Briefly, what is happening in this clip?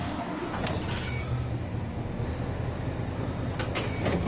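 City bus diesel engine idling at a stop, heard from inside the cabin as a steady low hum, with several sharp clicks and short hisses.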